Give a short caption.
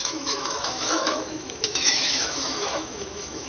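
Metal spatula scraping and clanking against a metal kadhai as thick chicken curry is stirred, in several separate bouts of stirring.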